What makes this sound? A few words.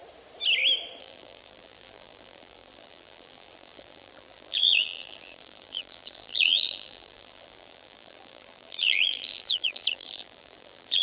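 songbird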